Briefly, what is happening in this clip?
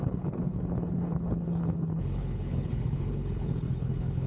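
Kawasaki superbike engine running with wind on the microphone.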